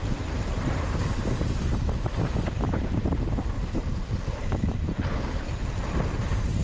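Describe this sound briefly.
Wind buffeting the microphone of a mountain biker's action camera during a fast descent of a dirt trail, over the tyres rolling on dirt and the bike rattling over bumps.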